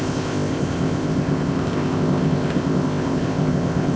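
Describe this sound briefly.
Electric car driving on a paved road: steady low tyre and road noise that gradually grows louder, with a few light ticks from the road surface.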